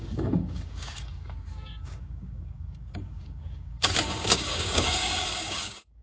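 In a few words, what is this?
hole saw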